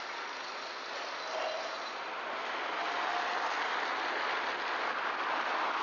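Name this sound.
road traffic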